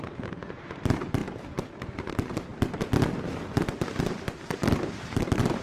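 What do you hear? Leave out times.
Fireworks and firecrackers going off all around in a dense, continuous barrage.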